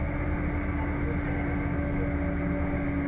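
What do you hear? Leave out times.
Scania N280UB compressed-natural-gas city bus under way, heard from inside the passenger cabin: steady low engine and road rumble with a held hum from the drivetrain that drops slightly in pitch.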